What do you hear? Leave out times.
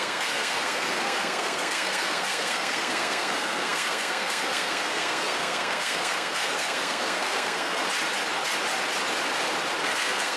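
New York City Subway J train of R179 cars passing at close range, a loud steady rush of steel wheels on rail with irregular clacks as the wheels cross rail joints.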